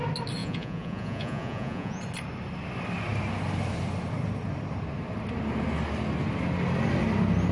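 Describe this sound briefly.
Steady rumble of road traffic, swelling as vehicles pass.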